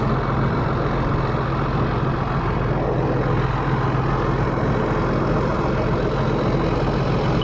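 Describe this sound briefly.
John Deere 7810 tractor's diesel engine running steadily.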